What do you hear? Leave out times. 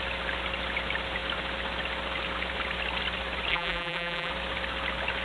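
Steady crackly hiss with a constant low hum and a faint steady tone underneath, unchanging throughout, with no distinct animal calls.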